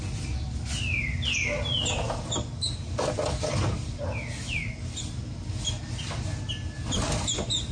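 Female green-winged saltator (trinca-ferro) calling: short, high chirps that slide downward in pitch, in scattered groups. This is the female call keepers play to rouse a male trinca-ferro to sing. A few sharp knocks come around the middle and near the end.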